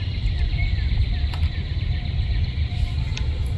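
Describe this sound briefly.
Riverside outdoor ambience: a low, steady rumble with faint, short bird chirps above it and an occasional light click.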